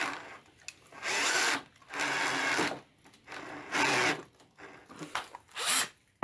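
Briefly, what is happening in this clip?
Makita cordless drill driving wood screws into a plywood plate on a workbench leg.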